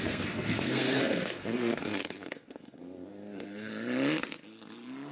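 Mitsubishi Lancer Evo VI rally car at full throttle on a gravel stage: loud engine and tyre noise as it goes by, then the revs climb steeply, break off briefly near the end for a gear change, and climb again. A few sharp cracks are heard in the middle.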